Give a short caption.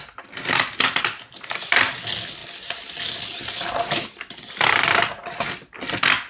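Small plastic Minis toy trains clattering down a plastic spiral track: a dense, irregular run of clicks and rattles.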